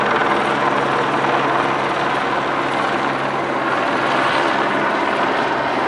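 Helicopter running steadily, a continuous drone with no sudden events.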